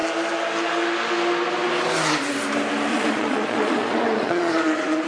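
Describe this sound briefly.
Several Porsche racing cars at full throttle up the circuit's straight, their engines loud and overlapping.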